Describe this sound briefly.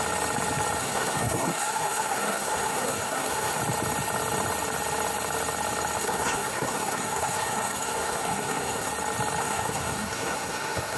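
Metal lathe running as it turns a steel truck axle spindle, the cutting tool scraping across the spinning spindle.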